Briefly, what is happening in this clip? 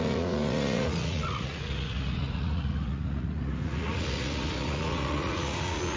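Drag cars launching and accelerating down the strip, engine pitch climbing again and again through the gear changes.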